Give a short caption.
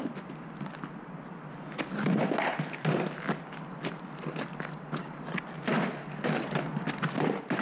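Armoured sparring: weapons striking round shields, helmets and each other in irregular flurries of sharp knocks.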